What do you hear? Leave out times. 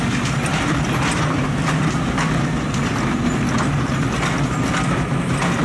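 A steam-hauled train of teak-bodied coaches rolling past behind a GWR 2800 class 2-8-0 locomotive, its wheels clicking over the rail joints over a steady rumble with steam from the engine.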